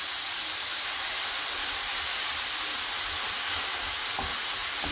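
Chopped button mushrooms frying in a stainless steel pan with a steady sizzling hiss. A wooden spatula gives two soft knocks against the pan near the end.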